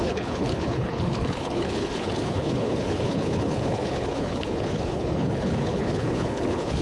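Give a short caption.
Steady wind rush and rumble on the microphone, with tyre noise, from an electric unicycle riding a dirt singletrack trail.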